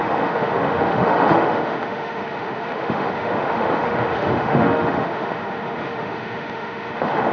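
A railway train running: a steady rumbling noise that swells and fades slowly, heard through the hiss of an old film soundtrack.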